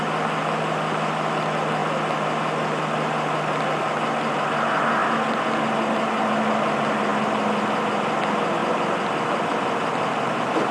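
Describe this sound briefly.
A large vehicle's engine idling steadily at a truck crash scene, with a constant hum of background noise.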